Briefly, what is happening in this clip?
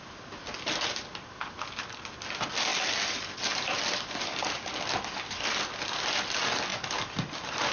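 Shopping packaging being handled, crinkling and rustling in irregular bursts.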